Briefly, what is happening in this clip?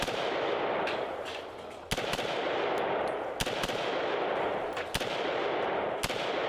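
Standard Manufacturing Model A AR-15 firing 5.56 rounds semi-automatically: about fifteen sharp shots at an uneven pace, some in quick double taps, each trailing off in a long rumble.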